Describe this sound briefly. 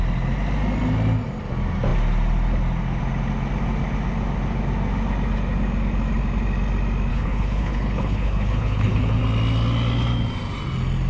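Semi-truck's diesel engine running under way with road noise, heard from a camera mounted on the back of the rig.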